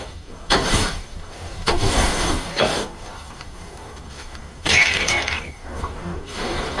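Push broom sweeping out a pickup truck bed: several scraping swishes of the bristles, then a sharp knock with a brief ring a little past halfway.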